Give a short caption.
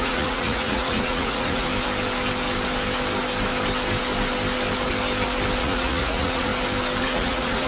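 Steady, unchanging hiss with a faint low hum, no speech.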